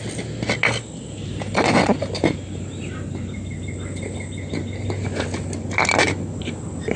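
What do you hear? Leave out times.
Handling noise from a clear plastic container held close to the microphone.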